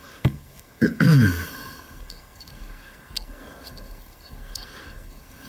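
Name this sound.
throat clearing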